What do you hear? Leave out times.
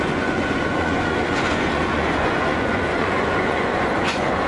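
Diesel locomotives running steadily as the consist rolls slowly along the siding, a continuous engine drone with wheel-on-rail noise.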